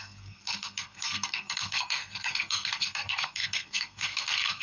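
Metal spoon stirring thick mayonnaise-based sauce in a glass bowl: quick, irregular clicks and scrapes of the spoon against the glass, starting about half a second in.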